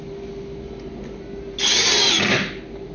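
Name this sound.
power drill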